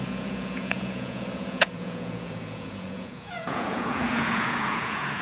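Steady low engine hum with two sharp clicks, about a half and one and a half seconds in. After a cut near the middle, a steady rushing hiss takes over.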